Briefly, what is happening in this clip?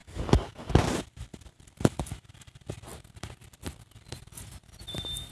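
Irregular soft clicks and rustles of a phone being handled while its touchscreen is tapped.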